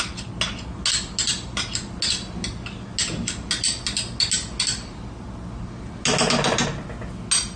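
Metal spoons clicking and scraping against metal as crushed garlic is worked off a measuring spoon into a pot of brine: a run of sharp clicks, about four a second, then a short pause and a quicker flurry of clicks near the end.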